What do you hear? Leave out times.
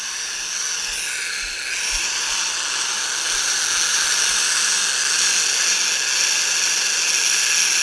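Bale wrapper at work wrapping a round bale in plastic stretch film, heard from a camera riding on the machine: a steady hissing noise.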